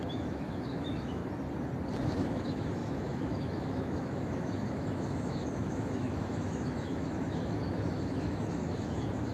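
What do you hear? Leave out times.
Steady outdoor background noise, low and even throughout, with a few small birds chirping over it.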